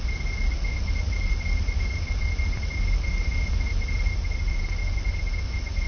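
Steady outdoor nest-camera microphone noise: a low rumble under an even hiss, with a constant high whine.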